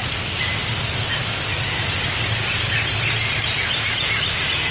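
Steady low background hum with faint bird chirps now and then; no distinct tool sounds.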